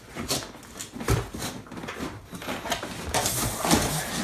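Cardboard packaging rubbing and scraping with plastic rustling, as a monitor stand is tugged out of its box, with a few light knocks.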